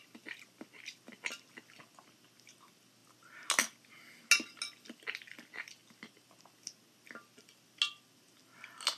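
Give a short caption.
A person chewing a forkful of scrambled eggs and ramen noodles, with sharp clicks now and then of a metal fork against a glass baking dish.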